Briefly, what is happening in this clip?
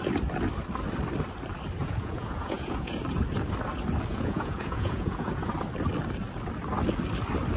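Dog sled moving along a snowy trail: a steady rushing hiss of the runners sliding over the snow, mixed with wind buffeting the microphone.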